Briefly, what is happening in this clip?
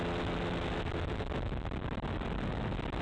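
3W two-stroke gasoline engine and propeller of an RC aerobatic plane running at flight power, heard from a camera on the airframe as a loud, steady drone.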